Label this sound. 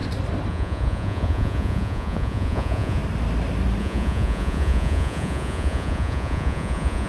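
traffic and train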